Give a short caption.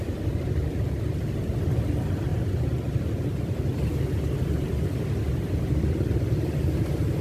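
A motorcycle running at low speed in dense city traffic: a steady low engine and road rumble mixed with nearby motorcycles and cars.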